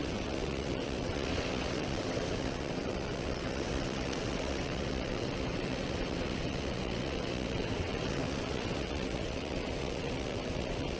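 Mountain creek cascading over boulders: a steady rush of white water.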